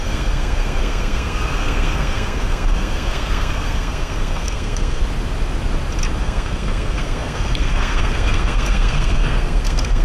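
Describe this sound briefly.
Wind buffeting the microphone over water rushing along the hull of a sailing yacht under sail, with a few light clicks.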